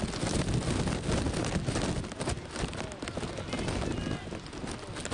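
Wind buffeting the camera microphone in a low rumble, with faint distant shouts from players and spectators.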